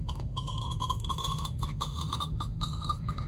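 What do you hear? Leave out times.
Ethyl alcohol poured from a plastic wash bottle into a narrow graduated cylinder: liquid running in with many small clicks, and a tone that rises steadily as the cylinder fills.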